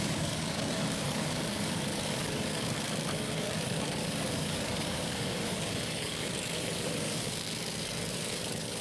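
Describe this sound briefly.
Several riding lawn mower and garden tractor engines running at once, a steady, loud din of overlapping engine notes as the mowers push and ram one another.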